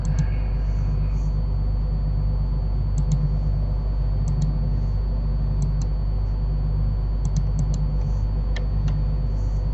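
Computer mouse clicks, single and in quick pairs, spaced irregularly over a steady low electrical hum.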